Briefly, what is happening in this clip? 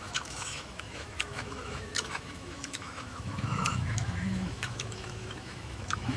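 Close mouth sounds of grilled field snails being eaten: chewing and sucking the meat out of the shells, with scattered sharp little clicks.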